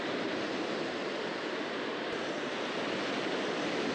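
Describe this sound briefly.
Surf washing onto a sandy beach: a steady, even rush of noise with no breaks.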